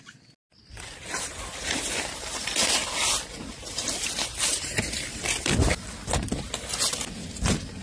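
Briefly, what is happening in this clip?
Dry corn plants rustling and crackling while corn is picked by hand, with many sharp snaps and knocks among the rustle.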